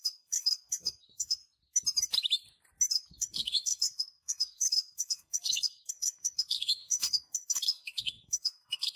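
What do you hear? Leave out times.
European goldfinch singing: a fast, continuous run of high twittering chirps and short trills, phrase after phrase with brief pauses between them.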